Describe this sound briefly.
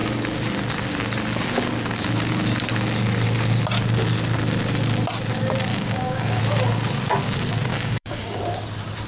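Eggplant and minced pork sizzling over a charcoal grill, with several sharp clicks of a spoon against the plate and wire rack.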